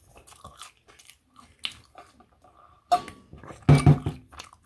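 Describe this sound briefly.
Close-up eating sounds: biting into and chewing toasted English muffin spread with peanut butter and honey, with crunches and wet mouth clicks.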